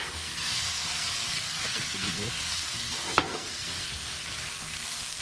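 Diced mango salsa (mango, red bell pepper, onion, jalapeño) sizzling steadily on a hot steel flat-top griddle while a metal spatula stirs and spreads it, with one sharp tap about halfway through.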